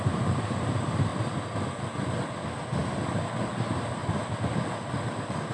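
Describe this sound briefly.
Car driving on an unpaved gravel road, heard from inside: an uneven low rumble and rattle of the tyres and body jolting over the rough dirt surface.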